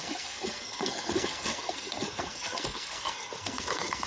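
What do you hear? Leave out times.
Splashing footsteps of a dog wading through a shallow creek, an irregular patter of steps in the water.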